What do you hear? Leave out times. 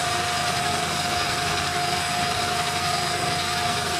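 Lance metal lathe switched on.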